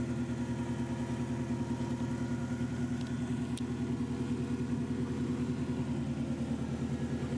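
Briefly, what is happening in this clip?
Turbocharged Subaru EJ flat-four engine idling steadily.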